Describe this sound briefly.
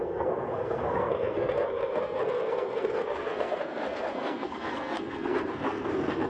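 F-16 Fighting Falcon's afterburning turbofan engine: loud, continuous jet noise from the fighter in flight overhead.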